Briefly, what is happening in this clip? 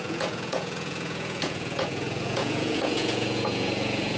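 A heavy cleaver chopping rooster meat and bone on a wooden log block.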